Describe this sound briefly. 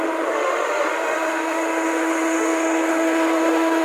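JCB JS205 LC crawler excavator running, its diesel engine and hydraulics giving a steady drone with a constant hum, growing slightly louder, as the machine swings its boom and bucket.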